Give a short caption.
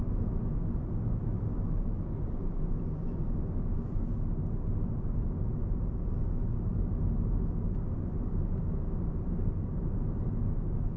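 Steady low rumble of a car being driven: road and engine noise, with no sudden events.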